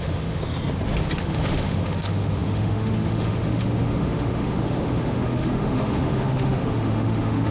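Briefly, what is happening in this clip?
A car driving, heard from inside the cabin.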